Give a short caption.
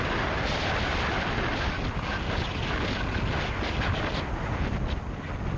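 Wind rushing over a mountain biker's action-camera microphone along with tyre noise on pavement.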